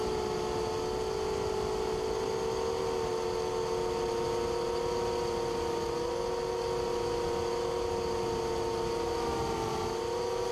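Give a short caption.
Small hexacopter's six 2300 kV brushless motors and propellers whining steadily in flight: several close tones at once, the pitch wavering and dipping briefly a couple of times as the throttle changes.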